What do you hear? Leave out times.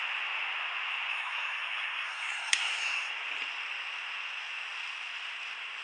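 Steady hiss of a handheld butane torch flame, broken by a few sharp clicks.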